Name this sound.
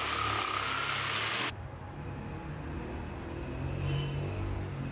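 jigsaw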